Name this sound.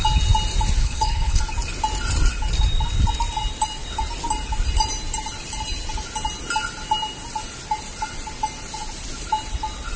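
goat bell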